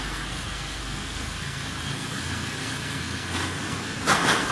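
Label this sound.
pile driver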